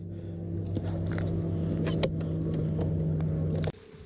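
Boat motor running steadily as a loud low hum, with a few sharp clicks on top; the hum cuts off suddenly near the end.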